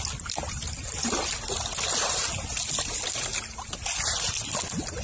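Water trickling and dripping off a wet fishing net as it is hauled hand over hand over the side of a small boat, with a few sharp clicks and knocks against the hull.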